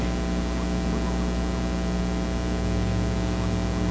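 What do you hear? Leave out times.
Steady electrical hum with a stack of overtones, unchanging throughout, with no other clear sound.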